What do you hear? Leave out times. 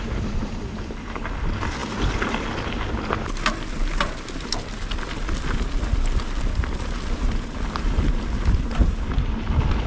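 Wind buffeting the microphone over the rumble of a mountain bike's tyres on a dirt trail during a descent, with scattered clicks and rattles from the bike.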